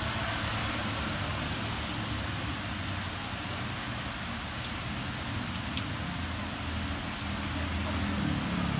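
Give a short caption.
Steady street background noise: a low rumble of traffic under an even hiss.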